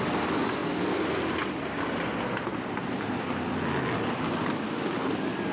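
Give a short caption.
Several stock car engines running hard as the cars race round the track, a steady mixed engine noise with a few short knocks.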